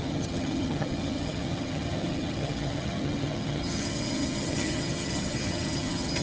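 Circular saw bench running with a steady motor hum, then about four seconds in its blade starts cutting through a bundle of wooden venetian-blind slats, adding a loud, high hiss.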